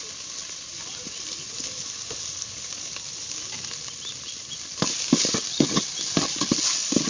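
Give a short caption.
Chickens clucking and calling while pork is cut. After a cut, pork belly cubes sizzle in an aluminium pot as they start to fry, with a ladle stirring and scraping.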